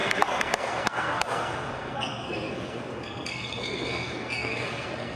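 Scattered claps as the applause dies away, then a run of short, high squeaks from court shoes on the hall floor between about one and a half and four and a half seconds in.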